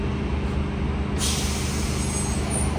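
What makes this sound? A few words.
air brake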